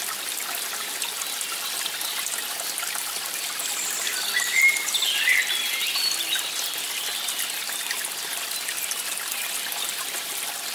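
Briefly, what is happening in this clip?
Water trickling steadily.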